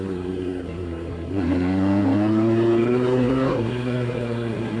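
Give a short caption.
Honda CB500 Four's air-cooled inline-four engine under way.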